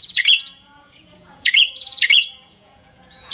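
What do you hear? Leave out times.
Ashy tailorbird (prenjak kepala merah) calling.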